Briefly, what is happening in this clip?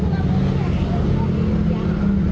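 A motor vehicle's engine running close by.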